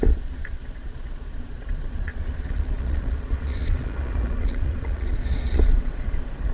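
Wind rushing over the camera's microphone in flight under a tandem paraglider: a steady low rumble, with a few faint clicks and short high chirps.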